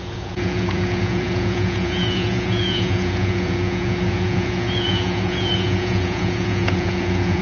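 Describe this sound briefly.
A high, pulsing insect chorus.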